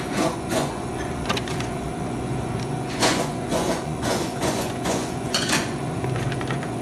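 Screwdriver working the screws of a plastic screw terminal block, giving about ten irregular clicks and scrapes as wire connections are tightened, over a steady low hum.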